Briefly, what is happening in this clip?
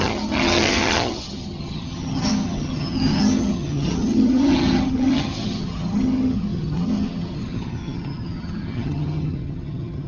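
Formula Offroad buggy's engine revving hard under load on steep dirt climbs, the pitch rising and falling again and again in quick blips.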